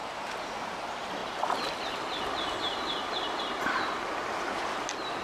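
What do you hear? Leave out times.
Steady rush of river water over shallow riffles.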